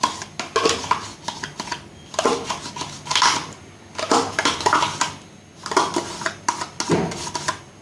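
A spoon scraping and tapping inside a plastic yogurt cup as the yogurt is worked out: a series of short scrapes and clicks with brief pauses between them.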